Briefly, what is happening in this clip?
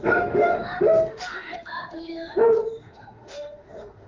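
Shelter dogs barking over and over, in short bursts with brief gaps, with some yipping.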